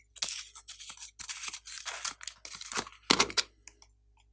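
Small plastic containers being handled and their lids twisted and pulled off: an irregular run of clicks and scrapes, the loudest a little over three seconds in.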